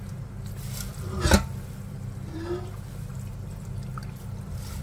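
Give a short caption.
Water running and dripping through a stainless steel strainer of dried taro leaves as a hand tosses the leaves to rinse them.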